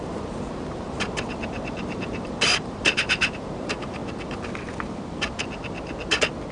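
A series of short scratchy clicks and scrapes, about a dozen, the loudest a brief cluster about two and a half seconds in, over a steady low background hiss.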